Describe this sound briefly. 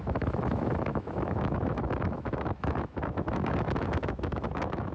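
Wind buffeting the microphone: a loud, gusting rumble that rises and falls throughout.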